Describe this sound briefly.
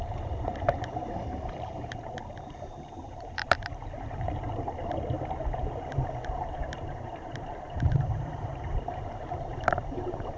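Underwater audio through a camera housing.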